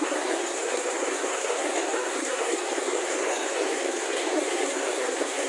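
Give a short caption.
Rushing water of a rocky mountain stream cascading over boulders, a steady unbroken rush.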